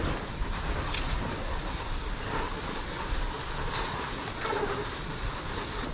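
Cross-country skis gliding on a groomed snow track: a steady rushing swish, with a few sharp clicks, one about a second in and another about four seconds in.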